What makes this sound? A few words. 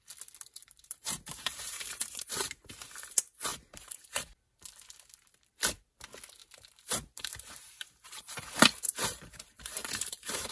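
slime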